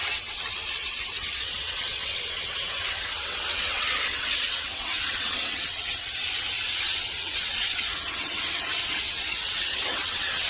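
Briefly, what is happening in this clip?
Steam cleaner's wand hissing steadily as it jets steam onto a car's door jambs and door panel, with a low steady hum underneath.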